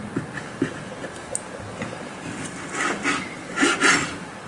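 Chef's knife cutting hot dogs lengthwise on a plastic cutting board: a few light taps, then short scraping strokes of the blade through the sausage and across the board in the second half.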